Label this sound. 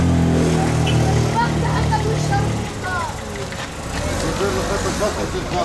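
car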